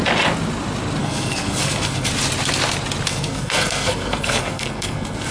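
Plant stems, roots and a plastic pot rustling and crackling as the plants are pushed into the pot by hand, with a few light knocks, over a steady low hum.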